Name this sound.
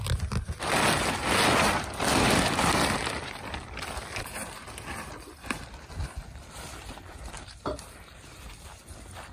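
plastic sheeting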